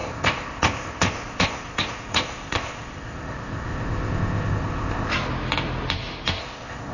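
Hammer tapping threaded steel block-off plugs into the lifter-valley oil passages of a GM 5.3L LT V8, sealing off the oil feed to the cylinder-deactivation (DOD) lifter solenoids. A quick run of about ten sharp taps, roughly three a second, then a pause and four more taps.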